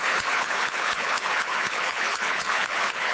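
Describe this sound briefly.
A large audience applauding.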